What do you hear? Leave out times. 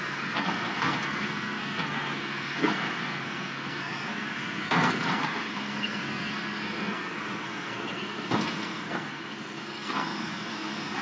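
Hitachi hydraulic excavator's diesel engine running steadily, with sharp metallic clanks at irregular intervals.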